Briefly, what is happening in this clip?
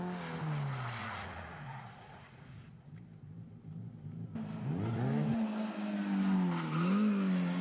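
Renault Clio RS N3 rally cars at full attack on a tarmac stage. The 2.0-litre naturally aspirated four-cylinder engines rev hard, and the pitch climbs and drops again and again through gear changes and lifts.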